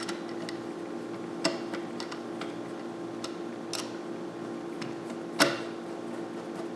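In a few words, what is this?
screwdriver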